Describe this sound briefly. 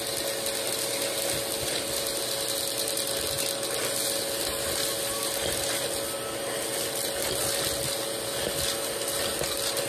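Vacmaster vacuum running with a steady whine while small coins, sequins and beads are sucked up through its clear plastic wand, clattering and rattling against the tube in a constant stream.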